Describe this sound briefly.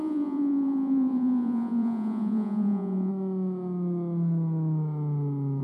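Federal Signal Thunderbolt 1000 single-phase siren with blower running loud.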